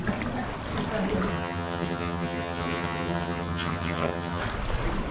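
Wind rumbling on the microphone over water lapping around a sea kayak, with scattered small splashes and clicks.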